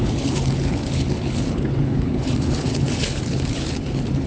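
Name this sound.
plastic bag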